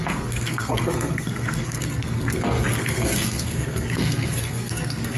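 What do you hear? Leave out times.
Thin wheat vermicelli frying in shallow hot oil in a non-stick pan: a steady light sizzle and crackle as it toasts towards golden brown.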